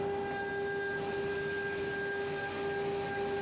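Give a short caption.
Water-cooled spindle of a mini CNC router running at speed with a steady high-pitched whine, its engraving bit cutting into a wooden cylinder turning on the rotary axis, with a hissing noise of the cut.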